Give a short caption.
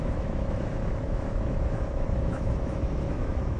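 Honda Africa Twin adventure motorcycle riding along a gravel track, its engine running at a steady cruising pace under heavy low wind rumble on the microphone.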